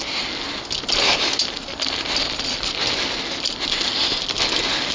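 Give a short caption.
Mountain bike rolling fast along a dirt singletrack strewn with dry leaves: steady crackling and hiss from the tyres on dirt and leaves, with several sharp clicks and rattles from the bike over the bumps.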